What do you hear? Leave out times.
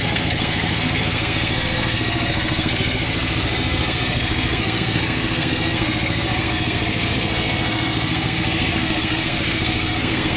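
Sawmill band saw running steadily and ripping a pine beam into boards: a constant, even machine hum from the saw and its drive, with no changes in pitch or level.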